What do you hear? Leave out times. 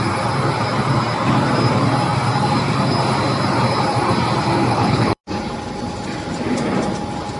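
Pet food production line machinery running: a steady mechanical hum with a constant whine.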